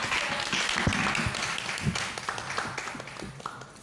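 Applause from a small audience: many separate hand claps that thin out and fade away over about three seconds.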